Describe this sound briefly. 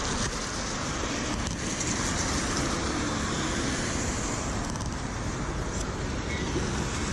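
Steady wind and road rumble on a motorcycle helmet camera.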